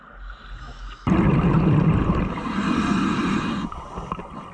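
A scuba diver breathing through a regulator, heard underwater through a camera housing. A rush of bubbling breath starts suddenly about a second in and lasts a couple of seconds, and after a short lull the next breath starts near the end.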